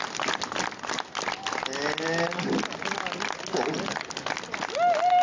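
Crowd clapping together in a fast, even stream of claps, with a man's long drawn-out shouted vowels over it twice.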